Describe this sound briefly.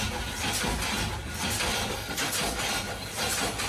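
Thin sheet-steel strips clattering and banging as they are handled and fed through a small roller machine. Many irregular metallic knocks ride over a steady low machine hum.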